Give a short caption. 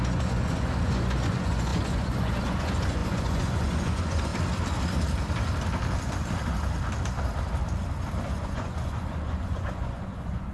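Miniature train's locomotive engine running with a steady low hum as its passenger cars roll past on the rails.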